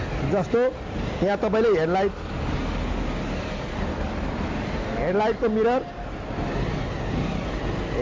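Road traffic noise: a steady wash of passing vehicles, with a heavier low rumble from a vehicle going by in the middle. A man's voice breaks in briefly a few times.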